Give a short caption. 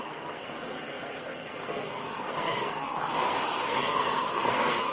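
Handheld butane torch burning with a steady rushing hiss as its flame is swept over wet acrylic paint to pop air bubbles.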